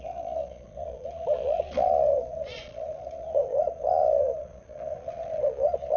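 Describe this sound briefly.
Spotted dove cooing.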